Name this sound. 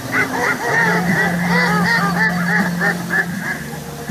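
geese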